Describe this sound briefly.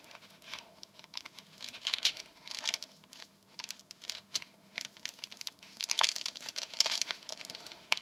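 Gloved fingers rubbing and pressing clear plastic transfer paper onto a cut vinyl stencil, with irregular crinkling and crackling of the plastic sheets.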